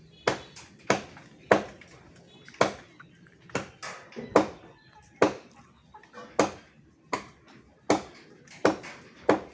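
Blade chopping into a tree branch that is being cut down: a steady series of sharp strikes, about one every second or less, some coming in quick pairs.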